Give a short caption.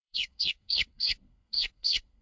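Chick peeping.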